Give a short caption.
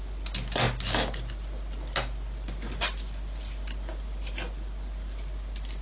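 Small LEGO brick cars being set down and moved on a tabletop: a few light plastic clicks and taps.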